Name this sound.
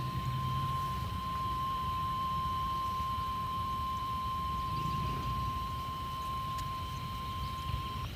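alert tone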